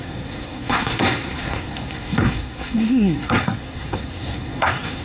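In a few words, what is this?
hoe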